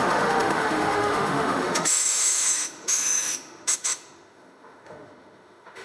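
Metal lathe running, then cutting out about one and a half seconds in. A compressed-air blow gun follows with a long high hiss and a few short blasts, clearing chips from the freshly drilled hole while the chuck coasts.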